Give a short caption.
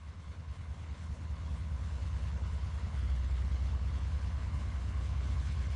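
HO-scale model freight train running along the layout track.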